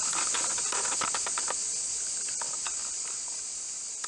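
Light rustles and crackles of dry leaf litter as a dog shifts about on the forest floor, a scattering of them in the first two seconds and then fewer. Under them runs a steady high-pitched insect drone.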